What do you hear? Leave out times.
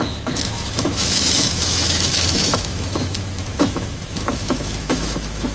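Electric soldering iron tip working molten solder on a wooden board.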